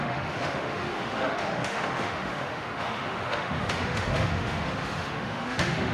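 Ice hockey play in a rink: a steady wash of skating and spectator noise, broken by a handful of sharp clacks of sticks and puck, the loudest one near the end.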